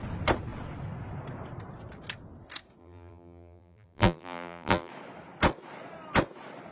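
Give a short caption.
Gunshots from a firearm.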